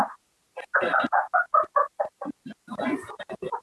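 A woman laughing in a quick run of short 'ha' syllables, about six a second, tailing off and picking up again near the end, heard over a video-call link.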